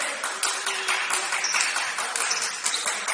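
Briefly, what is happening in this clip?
Basketball game noise in a large gym: a dense clatter of knocks and short high squeaks, the sound of players on the court.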